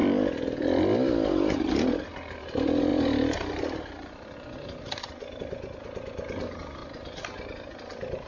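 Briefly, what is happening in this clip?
Enduro motorcycle engine revving in several wavering surges.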